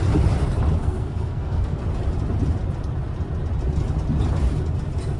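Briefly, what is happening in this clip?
Isuzu Erga city bus's V8 diesel engine heard from inside the cabin, pulling under load as the bus accelerates.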